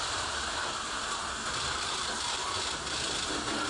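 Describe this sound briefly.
HO-scale model train running around the layout track: a steady whirring and rattling of its motor and wheels on the rails, clattering louder a couple of times.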